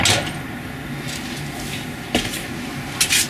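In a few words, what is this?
handling noise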